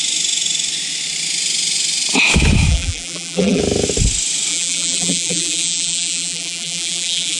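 Short rustling and knocking handling sounds, about two, three and five seconds in, as a swallowed hook is worked out of a bass's throat by hand. A steady high hiss runs underneath.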